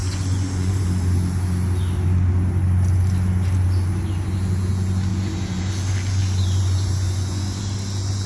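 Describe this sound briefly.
A low, steady engine drone with slowly shifting pitch. Insects chirr faintly and high in the background.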